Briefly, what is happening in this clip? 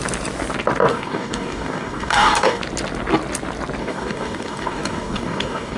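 Spicy braised mackerel and radish stew simmering in a wide pot, bubbling with a steady fine crackle. A few sharp clicks and knocks sound over it.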